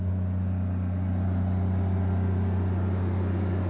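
Honda EB12D diesel generator with a Kubota engine running steadily, a constant low drone.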